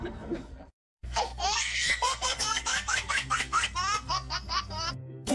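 High-pitched rapid laughter: a run of short rising 'ha' bursts, about four to five a second. It comes in after a sudden cut to silence about half a second in and stops abruptly near the end.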